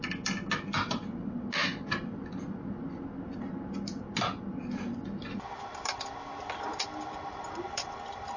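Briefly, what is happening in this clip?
Scattered small clicks and taps of plastic cable connectors and wires being handled and plugged into a circuit board.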